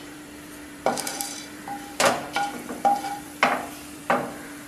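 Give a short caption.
Whole spices tipped into a little oil in a nonstick pan and stirred with a wooden spatula.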